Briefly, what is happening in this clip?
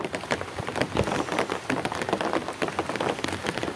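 Rain falling, a dense patter of drops.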